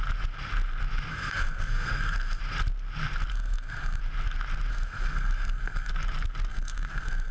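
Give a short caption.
Wind rushing over a helmet camera and the rattle of a downhill mountain bike running over a rough, stony track, with many sharp clicks and knocks.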